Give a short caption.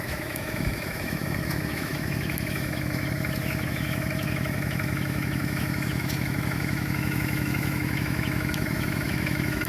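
Kubota RT120 single-cylinder diesel engine of a two-wheel walk-behind tractor running steadily as the tractor works through thick paddy mud, with a few sharp clicks along the way.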